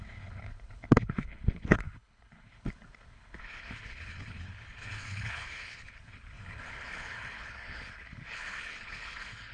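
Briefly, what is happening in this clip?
Skis sliding over packed snow, a scraping hiss that swells and fades with each turn.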